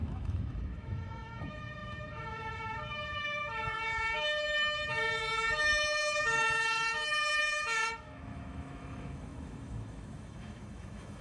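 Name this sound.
fire engine siren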